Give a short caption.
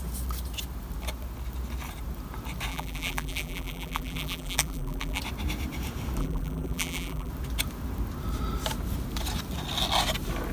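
Fingers handling a small card model building: light scratching and scraping of card against skin.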